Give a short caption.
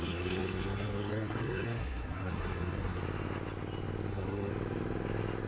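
Royal Enfield Interceptor 650's parallel-twin engine running under way.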